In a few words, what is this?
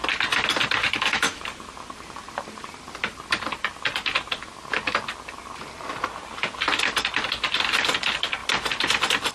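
computer keyboard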